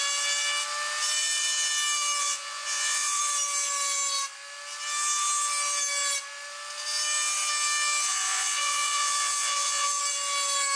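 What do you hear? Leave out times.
Handheld rotary tool with a pointed burr bit grinding along the groove of a steel blade: a steady high whine over a grinding hiss, the pitch sagging slightly as the bit bites.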